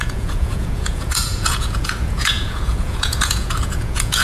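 Magnet pickup tool clicking and scraping against the inside of a steel oil filter can, about eight sharp, irregular clicks, over a low steady background hum.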